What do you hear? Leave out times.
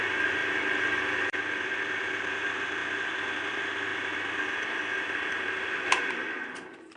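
Bench drill press running steadily while a 7 mm twist bit drills through a thin metal disc.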